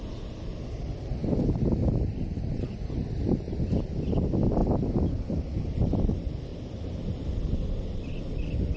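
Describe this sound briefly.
Wind buffeting the microphone.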